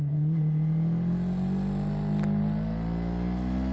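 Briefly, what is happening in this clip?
Honda CB500 parallel-twin engine pulling under throttle, its note rising steadily as the bike accelerates.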